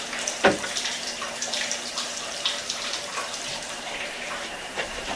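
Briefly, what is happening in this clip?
Footsteps crunching on scattered plaster debris.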